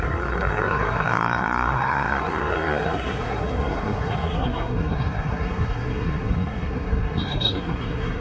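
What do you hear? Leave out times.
Steady low rumble of road and wind noise from a moving car in traffic.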